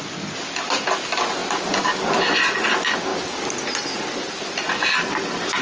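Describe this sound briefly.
Light clinks and knocks of kitchen dishes being handled, among them a glass baking dish.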